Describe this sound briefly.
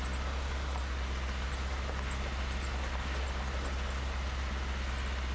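Land Rover Discovery 1's 300Tdi four-cylinder turbo-diesel engine running steadily under way on a dirt trail.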